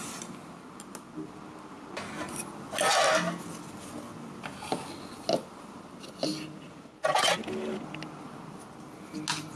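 Parts of a Kompresso hand espresso maker being handled and set down on a table: scattered clicks and knocks of the pieces, the two loudest about three and seven and a half seconds in.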